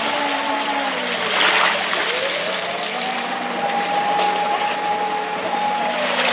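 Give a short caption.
Tsunami floodwater rushing, with the horns of swamped cars going off by themselves as long tones that waver up and down in pitch.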